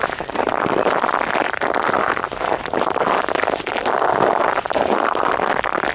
Walking in dried mud. After the floods, a large layer of mud was parched here. It makes some mud platelets. Walking in there makes some special sounds. Some consider it's an asmr sound.